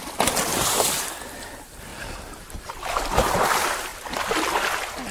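A big fish thrashing in a landing net at the water's surface beside a boat, splashing in several bursts, the loudest about three seconds in.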